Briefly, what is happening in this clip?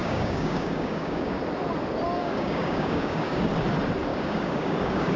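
Whitewater rapids of a mountain creek rushing and churning around a raft, a steady, dense noise of moving water.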